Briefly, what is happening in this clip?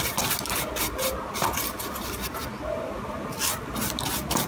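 Drilled acrylic sheet having its plastic shavings brushed and wiped off by hand: irregular rubbing and rustling, with a few sharp clicks.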